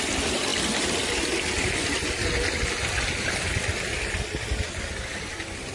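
Water pouring or trickling steadily, with an uneven low rumble underneath.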